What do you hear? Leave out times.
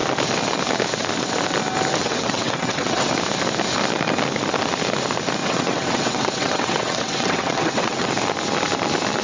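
Road and wind noise from under a moving car: an even rushing of tyres on pavement and air over the camera.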